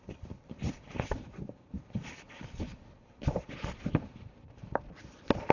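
A printed paper sheet handled by hand: faint, scattered rustles and crinkles, with a few sharper crackles near the end.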